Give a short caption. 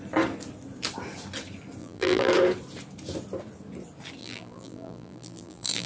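Plastic phone-charger housing and small parts handled on a wooden workbench: scattered light clicks and knocks.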